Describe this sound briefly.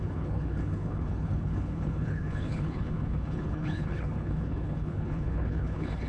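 Boat engine idling with a steady low hum, a few faint short chirps over it.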